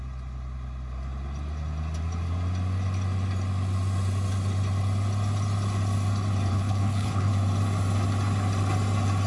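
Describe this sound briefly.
Case IH Magnum 7240 Pro tractor's six-cylinder diesel engine running steadily under load as it pulls a seed drill.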